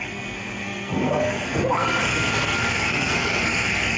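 MJ6132VC sliding-table panel saw's motor switched on, spinning up in two rising whines about a second in and near the middle, then running at speed with a steady high whine.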